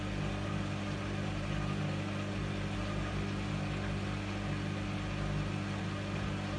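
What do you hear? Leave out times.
Hoover front-loading washing machine running steadily, its drum motor humming as the drum turns wet laundry at low speed without getting up to spin speed: the load is unbalanced, which holds the final spin back.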